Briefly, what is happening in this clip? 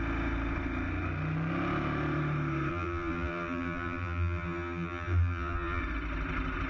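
KTM 1190 Adventure S's V-twin engine slowing down.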